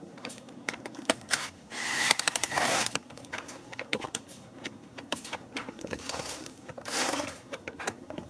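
DeWalt cordless impact driver backing out Phillips screws from a plastic interior trim panel: short runs of the tool, with a rapid hammering rattle about two seconds in and more short bursts near the end, among clicks and knocks of handling.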